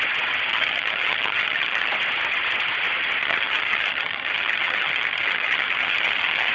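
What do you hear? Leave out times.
Hail and heavy rain coming down hard, a loud, steady hiss with no let-up.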